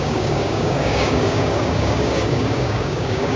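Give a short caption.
A field of UMP dirt modified race cars racing around a dirt oval, their V8 engines running hard at high revs in a steady, continuous din.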